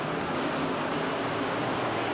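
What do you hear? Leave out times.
Monster truck engines running loud and steady, a dense mechanical noise without pauses.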